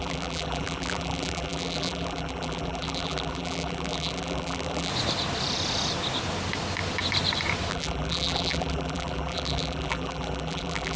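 Forest ambience: short, high chirps repeating every second or so, with a quick flurry of sharp clicks about six and a half seconds in.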